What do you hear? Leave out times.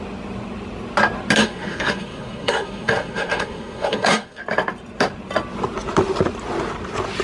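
Plastic diffuser covers of a fluorescent strip light clacking and knocking as they are handled against the fixture: an irregular string of sharp clicks.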